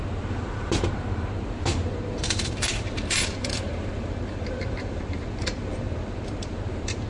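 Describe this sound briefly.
Loose steel washers, nuts and bolts clinking against each other and the table as they are picked through by hand.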